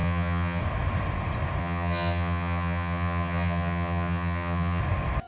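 A Chichibu Railway Deki-class electric locomotive freight train passing with a loud rumble of wheels on rails and a steady whine, and a short high screech about two seconds in. The sound cuts off abruptly near the end, leaving a much quieter steady tone.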